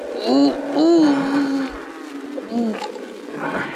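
A wounded man, played by a voice actor, groans and cries out in pain as a stinging dressing goes on his leg wounds. There is a long strained cry about half a second in and a shorter groan near three seconds.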